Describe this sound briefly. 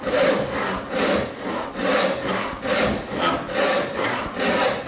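Roubo-style frame saw resawing a small walnut board by hand, the blade rasping through the wood in a steady rhythm of back-and-forth strokes, cutting on the push.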